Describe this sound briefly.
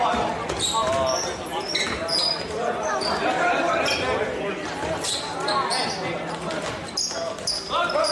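Basketball game play in a gym: a ball bouncing on the hardwood court, short high sneaker squeaks, and players' and spectators' voices, all echoing in the hall.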